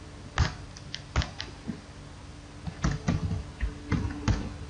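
Computer keyboard keys clicking as code is typed: irregular single keystrokes, with a quick cluster about three seconds in, over a faint steady hum.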